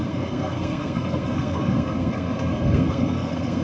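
Yanmar YH850 combine harvester running steadily while cutting and threshing ripe rice, a continuous machine drone with no pauses.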